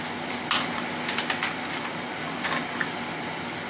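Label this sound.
toy car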